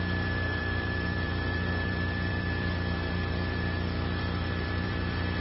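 Steady electrical hum and hiss with a thin, faint, high steady whine: line noise on the broadcast audio feed.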